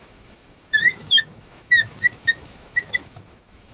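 Marker squeaking on a glass lightboard as a word is written: a series of short, faint, high squeaks between about one and three seconds in.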